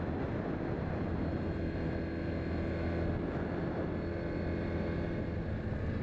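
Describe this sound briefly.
2019 Yamaha Grizzly 700 ATV's single-cylinder engine running under way on a trail.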